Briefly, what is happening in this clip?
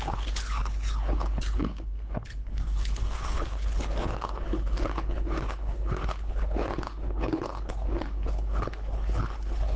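Close-miked chewing of frozen white-and-blue crushed ice: dense, crisp crunches one after another with hardly a pause, over a steady low hum.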